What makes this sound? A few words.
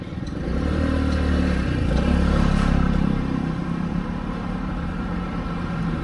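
motor vehicle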